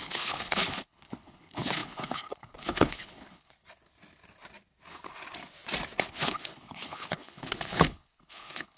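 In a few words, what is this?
plastic packaging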